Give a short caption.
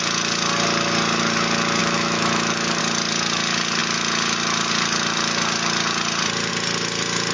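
Small petrol engine of a hot-air balloon's inflator fan running steadily while the envelope is cold-inflated.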